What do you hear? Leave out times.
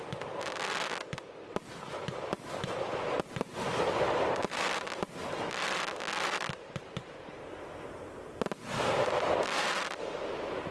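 A 36-shot, 1.2-inch fireworks cake (TKB231 "Graffiti") firing shot after shot.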